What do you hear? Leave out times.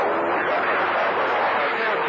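Garbled, hard-to-follow voice on a CB radio receiving a distant skip transmission on channel 28, heard through the radio's speaker with steady static hiss under it.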